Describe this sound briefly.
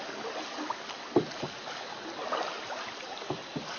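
Small waves lapping against a pebbly lakeshore, with many little splashes and a few sharper ticks.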